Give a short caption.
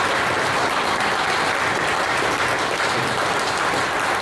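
Audience applauding steadily throughout.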